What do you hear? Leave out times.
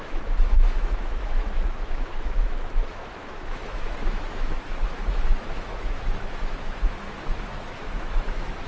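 Steady outdoor hiss of flowing river water.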